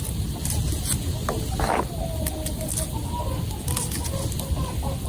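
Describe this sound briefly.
Chickens clucking.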